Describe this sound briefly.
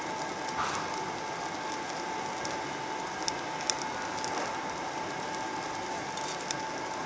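Samgyeopsal (pork belly) sizzling steadily on a perforated steel tabletop grill plate, with a few sharp clicks of metal tongs against the plate. A steady faint hum runs underneath.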